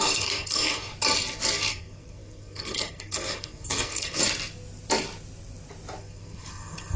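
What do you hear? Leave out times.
A steel spoon stirs and scrapes black myrobalans in ghee in a heavy black iron pan.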